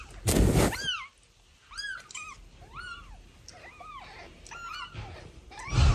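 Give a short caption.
Newborn kittens mewing over and over in short, high, arching cries.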